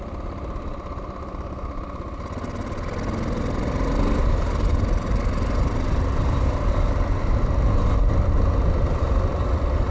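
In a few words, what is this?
motorcycle engine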